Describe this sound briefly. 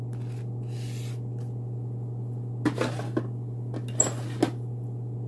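A steady low hum.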